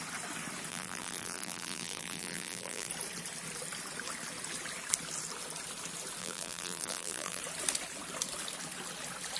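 Small shallow stream trickling over rocks in a steady, even rush, with a few short sharp clicks about halfway through and again near the end.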